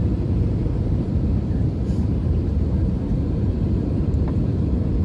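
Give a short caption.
Steady, loud airliner cabin noise during the landing approach with flaps extended: a deep, even rumble of engines and rushing air, with a faint steady hum above it.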